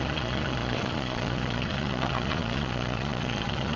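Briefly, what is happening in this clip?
Branson compact tractor's diesel engine idling steadily, with a few faint clicks over it.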